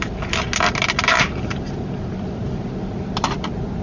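Ice cubes clattering in a plastic iced-coffee cup as it is handled: a quick run of sharp clinks in the first second and a half, then two more clicks about three and a half seconds in.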